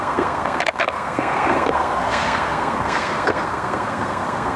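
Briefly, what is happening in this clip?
A few short clicks and knocks as the canopy is unclipped and lifted off a fixed-wing drone's fuselage, over a steady outdoor background hiss.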